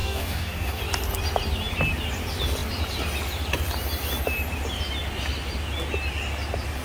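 Garden ambience: birds calling in short, repeated chirps over a steady low rumble, with a few faint clicks.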